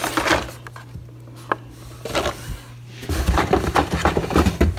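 Carded Hot Wheels cars being handled and stacked: plastic blister packs and cardboard backing cards clacking and rustling against each other in scattered taps, with a busier run of clatter in the last couple of seconds.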